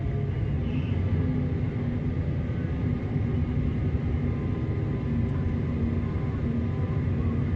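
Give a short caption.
Komatsu HD785-7 haul truck's V12 diesel engine running steadily as the truck drives, heard from inside the cab, with a faint steady high whine over the low engine drone.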